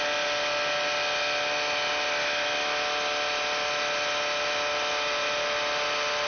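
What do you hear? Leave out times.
Portable fire pump engine revving up and down unevenly.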